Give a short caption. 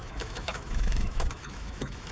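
House sparrows and a greenfinch moving about a wooden feeder: a few low thumps of landing and wing flutters.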